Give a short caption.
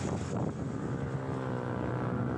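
An engine drones steadily, its pitch holding nearly level throughout.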